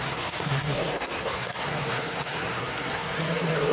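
Stuffing being pushed by hand into a crocheted yarn pumpkin: faint, crackly rustling of the fluffy filling and yarn under the fingers.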